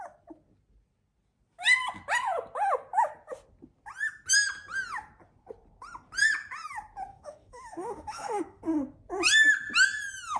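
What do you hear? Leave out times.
A litter of 16-day-old chocolate Labrador retriever puppies yipping and squeaking as they play together: many short, high calls.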